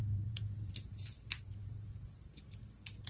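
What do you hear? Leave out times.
Small clear plastic bags of square resin diamond-painting drills being handled: scattered short crinkles and clicks of the plastic, over a low steady hum that fades away.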